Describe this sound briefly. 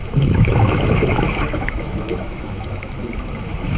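Scuba diver breathing through a regulator underwater.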